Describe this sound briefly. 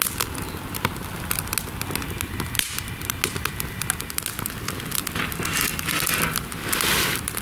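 Small wood fire crackling and popping in a fire stand, with irregular knocks as split logs are laid on the grate.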